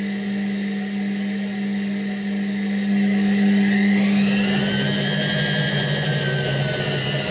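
Washing machine running with a steady motor hum; about halfway through a whine rises in pitch and the sound grows louder, then holds at the higher pitch.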